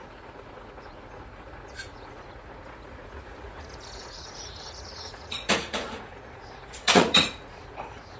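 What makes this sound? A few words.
pasta pot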